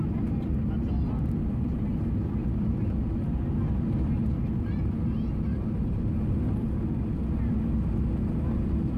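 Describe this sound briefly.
Airbus A380 on its landing rollout, heard from inside the cabin.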